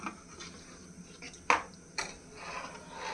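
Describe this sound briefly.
A few light clinks and knocks of a steel ladle and stainless-steel pan on a gas stove.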